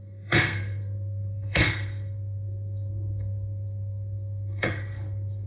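Sharp knocks and clicks of kitchenware being handled: two loud knocks about a second apart, a softer one later, and a few light clicks near the end, over a low steady hum.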